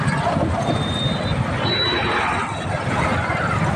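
Motor traffic heard on the move: motorcycle and truck engines with road noise, and wind buffeting the microphone throughout.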